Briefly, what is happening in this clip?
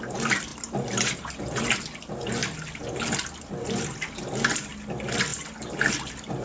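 Consul CWL16AB 16 kg top-load washing machine agitating its load in water during the wash: steady, rhythmic swishing and sloshing, one stroke after another.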